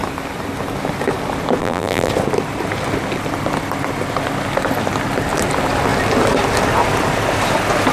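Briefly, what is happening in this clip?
Chevy Silverado pickup crawling over a rocky dirt trail: tyres crunching and popping loose stones and gravel, over the engine's low, steady running. It grows slowly louder as the truck comes up close.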